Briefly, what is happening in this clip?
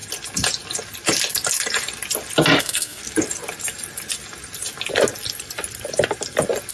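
Sticky rice frying in oil in a hot skillet, sizzling with irregular pops and crackles, which shows the pan is hot enough for the rice to brown.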